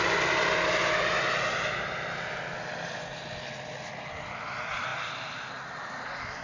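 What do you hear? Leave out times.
Jakadofsky 5000 turbine engine and main rotor of a large-scale RC Bell 412 model helicopter, flying low with a steady whining hiss and a thin high-pitched whistle. The sound sweeps in pitch as the helicopter passes.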